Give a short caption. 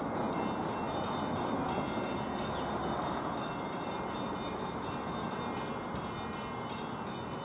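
A train's rumble fading away after it has passed.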